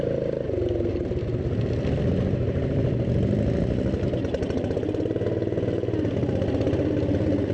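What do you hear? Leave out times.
Riding lawn mower engine running hard and continuously, its pitch swinging up and down again and again as the throttle and load change on a rough dirt trail.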